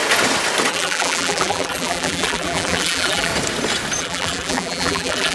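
Street noise heard from a moving cycle rickshaw: a steady busy din with rattles and knocks, and a few short high chirps.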